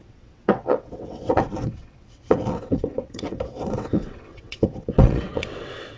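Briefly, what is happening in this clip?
Brass wool being torn apart and packed tight into a small metal pipe fitting with a screwdriver: irregular scratchy rustling of the wire strands, broken by sharp clicks and scrapes of the screwdriver against the fitting.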